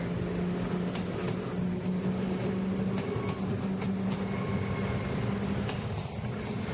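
A Taiwan Railways Tze-Chiang express train running past close by: a steady hum from its drive with a few held tones, one edging up in pitch near the end, and sharp wheel clicks over the rail joints.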